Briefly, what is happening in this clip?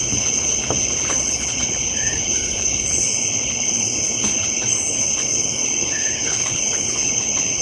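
Steady chorus of crickets: two continuous high trills at different pitches, with faint short chirps now and then.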